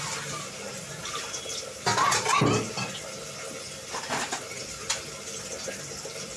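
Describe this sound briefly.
Metal kitchen utensils clattering and clinking.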